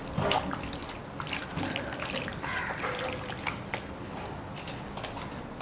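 A bare hand squishing and turning chunks of chicken in a thick yogurt marinade, giving irregular wet squelches and small clicks.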